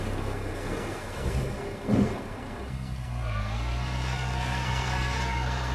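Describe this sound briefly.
Heavy diesel earthmoving machinery running steadily.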